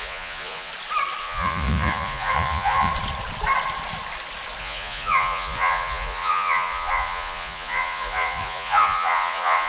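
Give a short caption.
Creek water running steadily.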